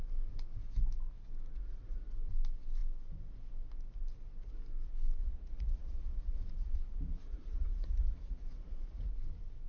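Wooden knitting needles clicking softly and yarn rubbing as stitches are worked by hand, scattered small clicks over a steady low rumble.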